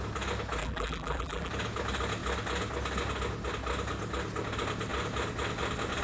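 Mahindra Thar's engine idling rough with a fast, even clatter just after a cold start at about −21°C, still struggling in the cold; the owner is sure the coolant has frozen. The clatter eases near the end as the idle settles.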